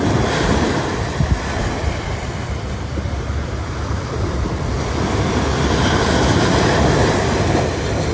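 Small sea waves breaking and washing up a sandy beach, the surf swelling twice and easing off near the end, with wind rumbling on the microphone.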